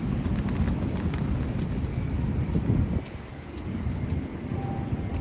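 City street ambience: a low, rumbling din of traffic and street noise with faint scattered clicks, dropping away briefly about three seconds in before building back.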